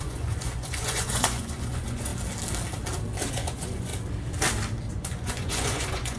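Small plastic pieces and their packaging being handled: irregular light clicks and rustling, over a low steady hum.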